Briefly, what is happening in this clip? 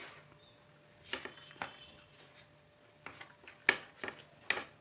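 Eating by hand from a ceramic plate.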